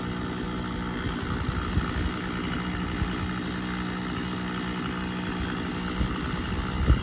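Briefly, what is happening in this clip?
An engine idling steadily.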